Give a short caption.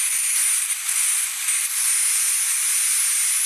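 Gas blow lamp flame hissing steadily on a steel bracket held in a vise, with a thin high whistle over the hiss.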